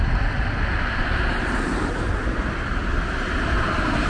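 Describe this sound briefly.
A car passing along the street.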